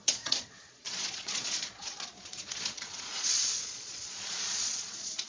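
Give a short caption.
A wooden spatula stirring and scraping thick jaggery syrup in an aluminium pot, in short bursts.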